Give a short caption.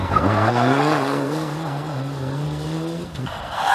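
Rally cars at speed on a tarmac stage.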